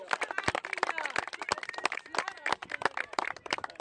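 Several spectators clapping their hands in a fast, uneven patter, with a few brief shouts mixed in, as a football crowd does to cheer a goal.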